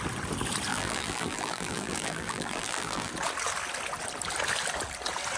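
Wind buffeting the microphone over irregular water splashing, as on a small boat under way.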